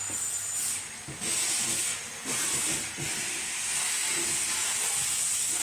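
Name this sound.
hiss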